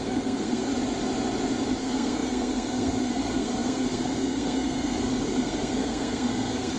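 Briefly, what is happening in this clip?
Boeing 777-300ER's GE90-115B turbofan engines running at taxi power close by: a steady jet whine over a low rumble.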